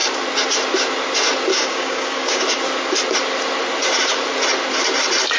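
Marker pen writing on paper: a faint run of short, scratchy strokes as an algebraic expression is written out.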